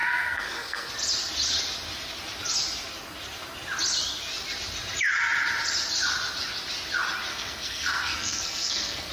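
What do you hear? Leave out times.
Several birds singing and chirping.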